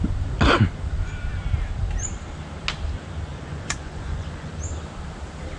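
A single short cough about half a second in, over a steady low rumble of wind on the microphone, followed by two sharp clicks about a second apart and a few faint high bird chirps.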